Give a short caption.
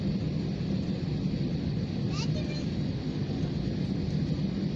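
Steady low drone inside a jet airliner's cabin as it moves away from the gate and taxis across the apron.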